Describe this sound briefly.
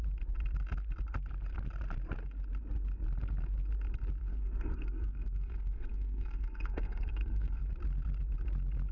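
Mountain bike ridden fast on a dirt trail: heavy wind rumble on the microphone, tyres on dirt and a steady stream of rattles and knocks from the bike over the bumps.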